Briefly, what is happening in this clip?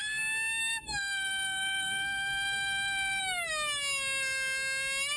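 A young girl's voice holding one long, high-pitched vocal sound, the way she thinks a car should sound.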